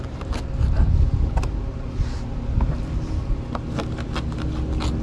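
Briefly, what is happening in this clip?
Fillet knife slicing through raw sailfish loin on a fillet table: irregular scraping, crackly cuts and sharp clicks.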